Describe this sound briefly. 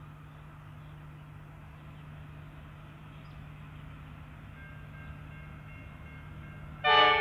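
Pacific National NR class GE Cv40-9i diesel-electric locomotive approaching under power, its engine drone growing steadily louder.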